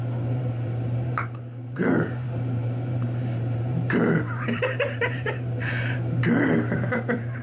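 A man laughing and making breathy, wordless vocal reactions in short bursts, mostly in the second half, over a steady low hum.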